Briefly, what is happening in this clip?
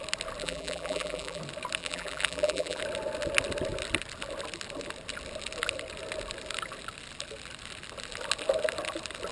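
Underwater reef sound heard through a camera housing: a steady crackle of many small clicks, typical of snapping shrimp, over a rush of moving water.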